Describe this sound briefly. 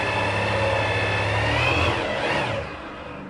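Electric drill boring a hole into a wooden door with a wood bit.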